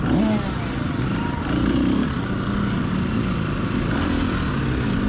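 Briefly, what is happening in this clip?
Off-road racing dirt bike's engine, heard from on the bike, revving up and down continuously as it is ridden hard.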